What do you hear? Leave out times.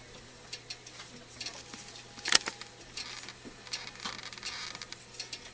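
Inside a JR Kyushu 813 series electric train standing still, with no traction-motor sound.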